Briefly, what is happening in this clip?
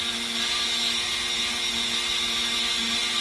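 Handheld rotary tool running at a steady high speed, its small burr grinding hardened filler putty on a 1:64-scale bumper.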